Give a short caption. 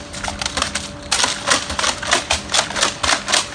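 Toy foam-dart blasters firing in a mock gunfight, a rapid, irregular run of sharp clicks and clacks.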